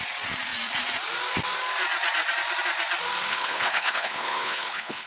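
Angle grinder with a sanding disc running against wood, sanding a hollowed wooden bowl with a steady high whine and rough rasping. The sound dies away about four and a half seconds in.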